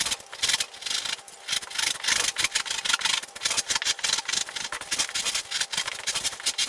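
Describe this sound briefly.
A carving knife cuts and scrapes blue craft foam in a fast, dense run of scratchy strokes, as a hat block is shaped.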